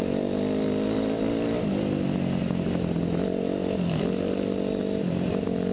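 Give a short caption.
Dirt bike engine running while riding.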